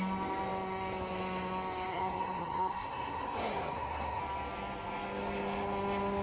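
MDS 10cc glow engine converted to petrol, on an RC delta wing flying overhead, running as a steady drone with small shifts in pitch. The pilot says the engine won't come up to full revs.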